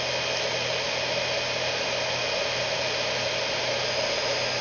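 Electric space heater on high buzzing steadily, a low hum with a higher buzz over it, because it is running on a modified sine wave inverter's output; an even rushing fan noise runs underneath.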